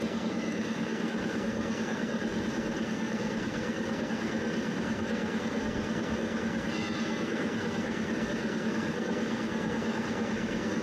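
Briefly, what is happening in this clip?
3ES4K two-section electric freight locomotive approaching with a train of tank cars: a steady low electric hum that grows slowly louder as it nears.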